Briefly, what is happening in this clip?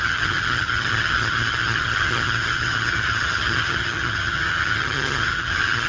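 2014 Ski-Doo Renegade 900 ACE snowmobile, with its three-cylinder four-stroke Rotax engine and track, running steadily at trail-cruising speed.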